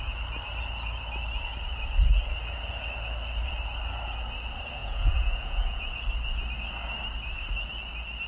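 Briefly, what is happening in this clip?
A dense chorus of spring peepers, their high peeps merging into one continuous shrill band. Irregular low rumbles come and go underneath.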